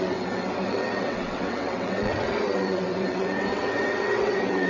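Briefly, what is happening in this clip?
Oreck upright vacuum cleaner running steadily over shag carpet: a motor hum with a high whine above it, its loudness rising and falling a little as it is pushed back and forth.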